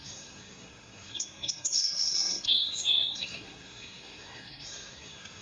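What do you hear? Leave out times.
Songbirds chirping and calling over a faint, steady outdoor hiss.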